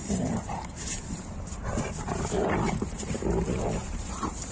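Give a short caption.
Two Newfoundland dogs play-fighting, with short dog vocalisations and scuffling.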